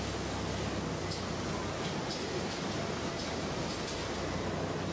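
Boss forklift truck engine running as it carries a loaded pallet of sacks past, over steady factory machinery noise with a constant low hum.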